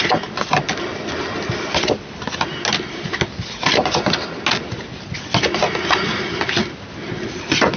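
A deck of tarot cards being shuffled by hand, the cards sliding and tapping against each other in irregular soft clicks.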